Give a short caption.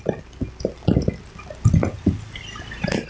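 Raindrops hitting the phone's microphone in sharp, irregular taps during a motorcycle ride in heavy rain.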